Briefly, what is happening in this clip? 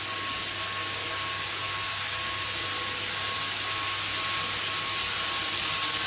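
N-gauge KATO model train, a JR East suburban EMU on Unitrack, running past.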